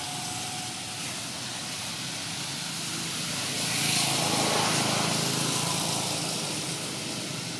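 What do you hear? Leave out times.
Distant motor traffic.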